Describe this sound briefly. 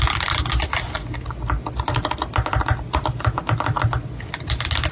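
Typing on a custom mechanical keyboard fitted with vintage Cherry MX Black linear switches (65 g): a dense, fast clatter of keystrokes with a few short pauses.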